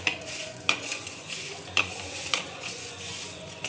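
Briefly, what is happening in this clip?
A hand mixing a coarse ground spice masala, with a little oil, around a steel plate: a steady gritty rustle with frequent light scrapes and clicks of fingers and grains against the metal.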